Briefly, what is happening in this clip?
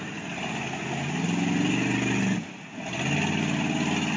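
Engine of a lifted GMC short school bus revving hard as it drives through deep mud and water, with the churning splash of mud around the tyres.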